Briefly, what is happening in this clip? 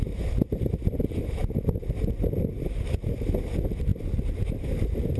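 Wind rushing and buffeting over a GoPro's microphone while skiing fast downhill, with the hiss of skis running over packed snow beneath it.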